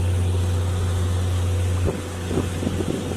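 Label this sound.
engine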